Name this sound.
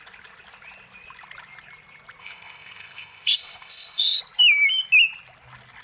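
magpie-robin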